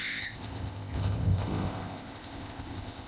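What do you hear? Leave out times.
Off-road car engine revved in four short rising bursts over a steady run, the driver trying to drive the stuck vehicle free.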